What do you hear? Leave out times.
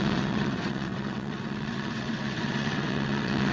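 Riding lawn tractor's small engine running steadily.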